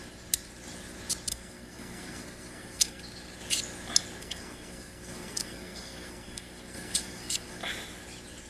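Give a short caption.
Scattered light clicks and taps of small metal parts being handled and fitted into a Ruger 10/22 trigger housing, over a steady low hum.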